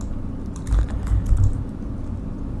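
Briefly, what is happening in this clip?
A few faint, scattered clicks of computer keyboard keys and a mouse during desktop editing work, over quiet room tone.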